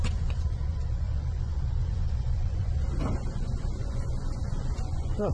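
A vehicle engine idling: a steady low rumble with no change in pitch.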